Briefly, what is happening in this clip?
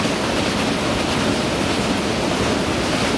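Freight train of loaded open coal wagons behind an electric locomotive rolling past: a steady rumble of wheels on rail with a regular clickety-clack.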